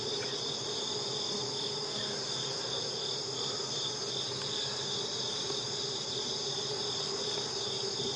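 Steady insect sound: an even, high-pitched chirring of crickets over a low, steady hum of honeybees around the opened hive.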